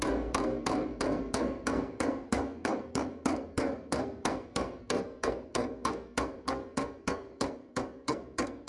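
Steady hammering on metal, about three evenly spaced blows a second, each blow ringing briefly.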